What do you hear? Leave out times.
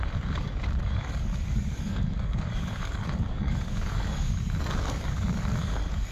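Wind buffeting the microphone on a fast mountain bike ride, a steady low rumble, with scattered clicks and rattles from the bike and tyres running over rough dirt trail.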